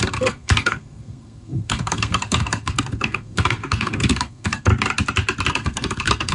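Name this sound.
keyboard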